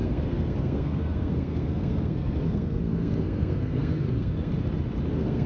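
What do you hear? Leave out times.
KTM Duke 390 single-cylinder engine running at low speed with the engines of the motorcycles queued around it, a steady low rumble.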